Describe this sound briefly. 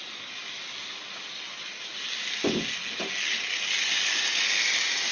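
Model railway train running on sectional track, a steady whirr and rattle of the motor and wheels over the rails.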